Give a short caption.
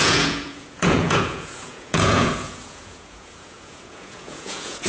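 Front fender of a Porsche 911 being pushed and knocked into place on the body.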